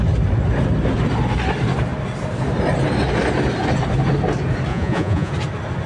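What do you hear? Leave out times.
Tatra T3SU tram running along the track: a steady, loud rumble of wheels and running gear, with clicks and clacks as the wheels pass over rail joints.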